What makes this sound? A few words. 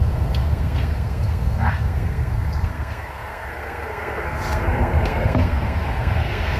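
background noise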